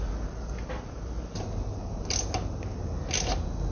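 Socket ratchet tightening a sealant-coated 12 mm plug bolt into a Honda K24 engine block. There are two short bursts of ratchet clicking about a second apart.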